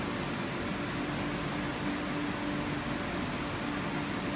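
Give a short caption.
Conveyorised photo-etching and stripping machine running: a steady, even hum and rush of its pumps and conveyor drive, unchanging throughout.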